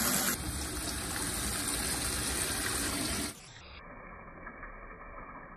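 Water pouring steadily into a tarp-lined pickup truck bed as it fills. About three seconds in it cuts to a much quieter, dull hiss.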